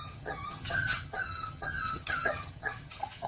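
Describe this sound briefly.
A dog whining in short, high-pitched cries: a quick run of about seven even notes.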